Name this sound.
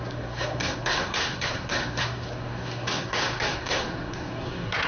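playing cards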